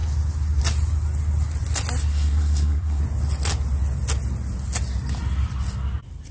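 Small knife slicing through thin green herb stalks at the base, a crisp snip roughly every second, over a steady low rumble that drops away near the end.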